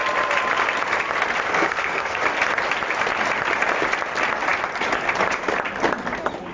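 Audience applauding, dying away over the last couple of seconds.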